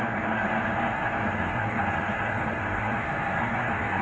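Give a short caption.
Diesel engine of a mobile rice huller running steadily along with the hulling machinery.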